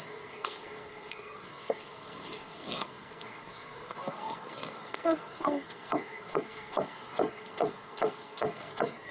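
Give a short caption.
Knife chopping on a cutting board.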